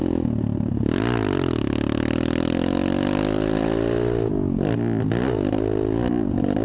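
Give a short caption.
Motocross dirt bike engine revving up and dropping back over and over as the rider works the throttle around the track, with a few brief throttle chops.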